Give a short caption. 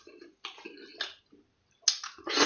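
Wet mouth noises of a man eating tail meat by hand: a string of short smacking, sucking sounds.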